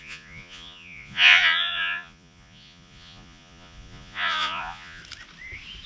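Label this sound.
cat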